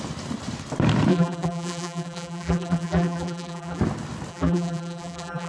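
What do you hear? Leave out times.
Ground fountain firework spraying sparks, hissing with scattered pops and crackles.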